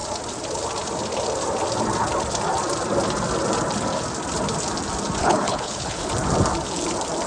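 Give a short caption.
Heavy rain falling steadily, with a few brief low rumbles.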